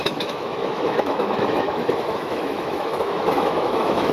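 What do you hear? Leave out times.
Indian Railways diesel-hauled passenger train passing close by at speed.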